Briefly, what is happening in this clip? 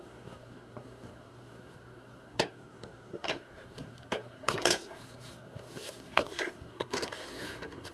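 Pencil drawing and handling on paper: scattered light clicks and short scratchy rustles of coloured pencils on the sheet, over a faint steady hum.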